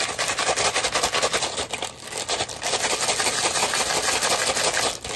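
A plastic-wrapped bag of microwave pork rinds being shaken hard, the dry rind pieces inside rattling and the wrapper crinkling in a fast, continuous clatter that stops a little after four and a half seconds in.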